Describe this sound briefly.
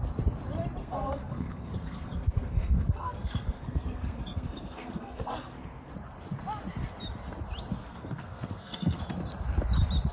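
Horse cantering on grass, its hoofbeats thudding on the turf.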